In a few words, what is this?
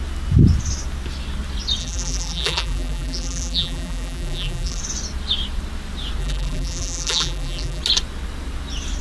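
bird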